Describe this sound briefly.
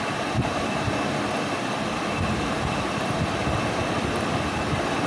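Steady background hum and hiss of room noise.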